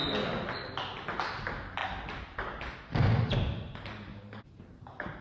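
Table tennis rally: the celluloid ball clicking off bats and table in quick succession. A single loud, sudden hit about two and a half seconds in ends the rally, followed by a few fainter clicks.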